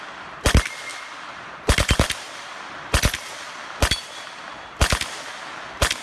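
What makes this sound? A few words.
submachine gun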